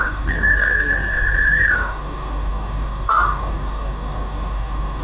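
African grey parrot whistling one long note of about two seconds that rises at the start, holds steady and drops at the end, then a single short chirp about a second later.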